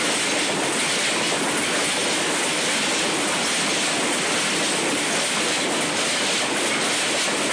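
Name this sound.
freight train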